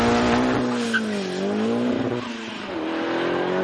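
A 1979 Mk1 VW Golf with a tuned, turbocharged 1.8-litre Mk4 Golf engine of around 700 horsepower, accelerating hard from a standing start. The engine note dips and rises in pitch twice.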